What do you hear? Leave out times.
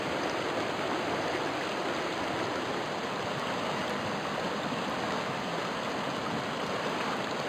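River water flowing, a steady even rush with no breaks or changes.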